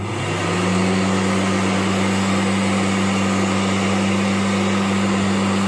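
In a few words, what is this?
hand dryer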